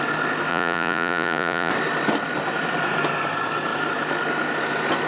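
Vidiem Tusker mixer grinder motor running at speed with its food-processor slicing disc, cutting onion into thin strips. It makes a steady high whine with a few scattered clicks.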